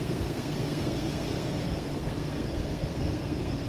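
Severe thunderstorm wind blowing steadily, a dense rushing noise with a low, uneven rumble underneath.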